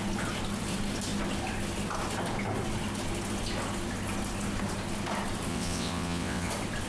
Innstraße, Innsbruck, Österreich - Raindrops in the courtyard
vogelweide, waltherpark, st. Nikolaus, mariahilf, innsbruck, stadtpotentiale 2017, bird lab, mapping waltherpark realities, kulturverein vogelweide, dripping rain from rooftop